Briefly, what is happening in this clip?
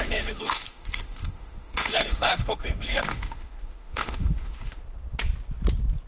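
Axe splitting firewood rounds.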